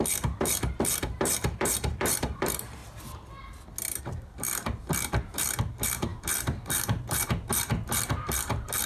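3/4-inch ratchet spanner clicking as it spins nuts onto bolts, about three to four clicks a second. The nuts are only being run on, not yet tightened. The clicking stops for about a second about two and a half seconds in, then carries on.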